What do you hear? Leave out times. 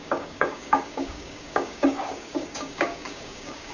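Wooden spatula stirring crushed ginger and garlic in a nonstick frying pan.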